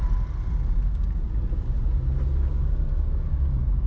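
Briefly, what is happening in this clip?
Car driving on city streets: a steady low rumble of engine and road noise, with scattered short clicks and rattles.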